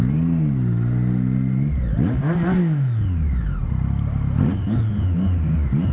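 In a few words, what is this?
motorcycle engine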